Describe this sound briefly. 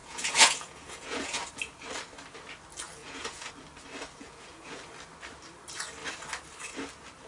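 Close-up crunching and chewing of refrozen shaved ice.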